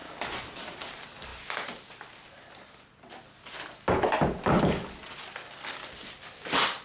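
Plastic packing wrap rustling and crinkling as it is pulled aside, then a few knocks and clatters halfway through as the unpacked parts are set down on a table.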